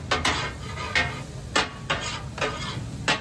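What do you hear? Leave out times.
Steel spatulas striking and scraping on a large iron tawa griddle as fried fish is chopped and tossed for fish katakat.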